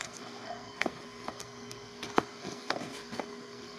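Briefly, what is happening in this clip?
A cardboard sunglasses box and its paper sleeve being handled: scattered light taps, clicks and scrapes.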